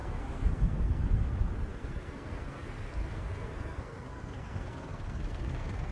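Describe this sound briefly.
Street traffic.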